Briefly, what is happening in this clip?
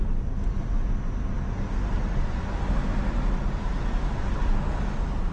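Car cabin noise while driving: steady low engine and road rumble.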